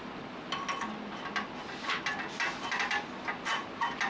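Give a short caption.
A scattered run of light clinks and clicks, like glassware or dishes being handled, some ringing briefly.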